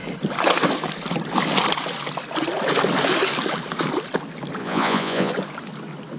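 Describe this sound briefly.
Wind gusting on the camera microphone over water splashing and lapping at a kayak, as a small pike thrashes at the surface and is lifted aboard.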